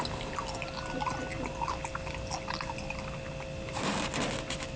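A person chewing a mouthful of Detroit-style pizza: small, irregular wet mouth clicks and crunches. A faint steady hum sits underneath, and a brief burst of noise comes about four seconds in.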